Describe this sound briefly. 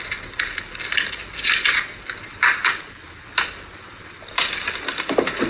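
A match scraped again and again against a matchbox in short, scratchy strikes that fail to catch, the sign of shaking, nervous fingers.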